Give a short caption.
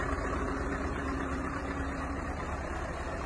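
Scania Next Generation truck's diesel engine idling steadily, heard close by.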